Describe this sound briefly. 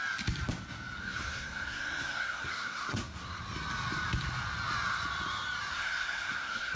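Aerial firework shells bursting in a display: about six sharp bangs, two of them in quick pairs, over a steady background hiss and crackle, with a few short rising whistles.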